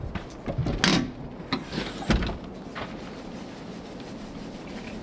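A few knocks and bumps, the loudest about half a second in and again about two seconds in, then only a quiet background.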